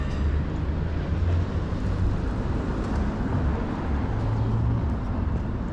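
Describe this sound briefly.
Busy city street ambience: road traffic passing in a steady low rumble.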